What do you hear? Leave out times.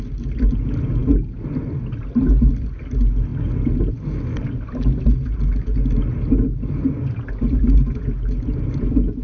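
Low, uneven rumble of wind buffeting the microphone of a camera mounted on a single rowing scull, mixed with water running along the hull as the boat is rowed.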